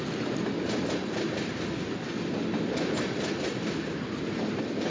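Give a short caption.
Freight train of tank cars rolling past: a steady rumble of the cars with repeated clacking of wheels over the rail joints.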